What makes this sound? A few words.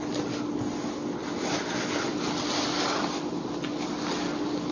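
paper napkin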